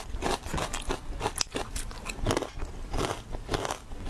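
A person chewing food from a bowl of malatang right at a lapel microphone. It is a quick run of short wet mouth clicks, several a second.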